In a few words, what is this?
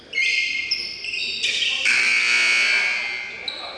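buzzer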